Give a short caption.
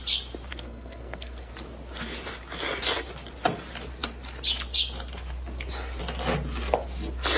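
Close-up eating sounds of a person sucking meat off a chopped-chilli steamed fish head and chewing it: short wet sucks, smacks and clicks in irregular bursts.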